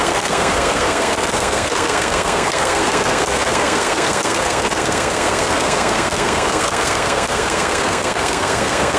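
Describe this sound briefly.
Gentle rain falling steadily, with the sharp crackles of a campfire scattered throughout.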